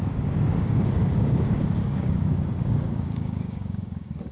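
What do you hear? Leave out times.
Motorcycle engine running while riding, heard from a bike-mounted camera along with road and wind noise.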